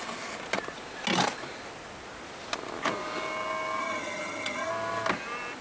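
Motorized front panel and mechanism of a Toyota TNS DVD navigation head unit. A loud clunk comes about a second in, then a small electric motor whines steadily for about two seconds and stops with a click.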